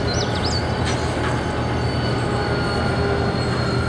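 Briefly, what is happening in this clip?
Diesel locomotive's engine running steadily as it moves a cut of covered hopper cars slowly through a rail yard. The car wheels squeal on the rails in high, wavering tones that come and go.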